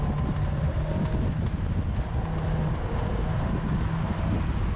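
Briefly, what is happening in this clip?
Engine of a Mazda MX-5 NC with a 2.5-litre engine swap, heard from inside the open-top cabin while lapping a circuit.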